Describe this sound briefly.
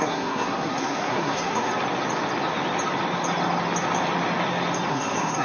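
Small birds chirping, short high chirps repeated irregularly, over a steady background hiss.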